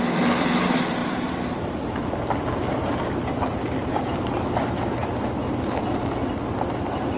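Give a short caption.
MTZ-82 tractors' four-cylinder diesel engines running. After about a third, one tractor towing a trailer comes closer, its steady engine note growing louder.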